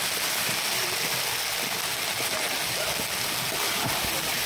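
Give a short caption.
Soaked basmati rice sizzling in hot oil and masala, a steady hiss with a few light clicks.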